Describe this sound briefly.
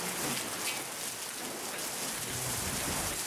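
Heavy rain pouring steadily in a tropical thunderstorm, a dense hiss throughout.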